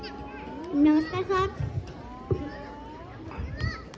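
Children's voices in an outdoor school yard, with one child's voice rising loud and wavering about a second in over lighter chatter.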